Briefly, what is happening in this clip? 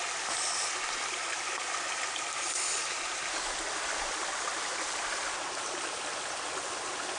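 Shallow stream running over stones.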